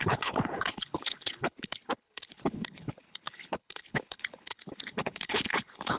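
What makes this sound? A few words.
dog eating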